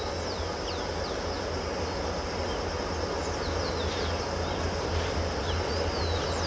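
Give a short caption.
Diesel freight locomotive's engine running as the train approaches, a low steady rumble that grows gradually louder. Birds chirp with short, quick calls throughout.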